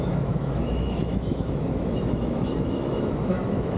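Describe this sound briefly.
Busy market street ambience: many voices chattering in the background over running vehicle traffic.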